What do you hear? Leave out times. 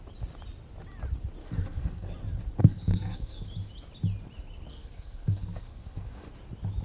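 Footsteps on a dry dirt woodland path, irregular steps and scuffs.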